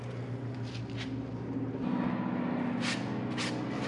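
A motor running steadily with an even drone that swells a little about halfway through, and a few short sharp ticks near the end.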